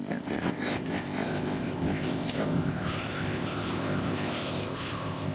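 A pack of racing dirt bikes passing close by, many engines revving over one another, loud and continuous.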